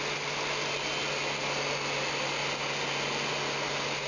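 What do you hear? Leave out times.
Ninja Kitchen System 1200 blender running steadily, its blades churning frozen fruit and water into a purée.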